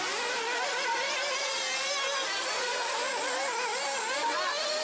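Several 1/8-scale nitro RC buggies racing, their small two-stroke glow-fuel engines whining over one another and rising and falling in pitch as they speed up and slow for the turns.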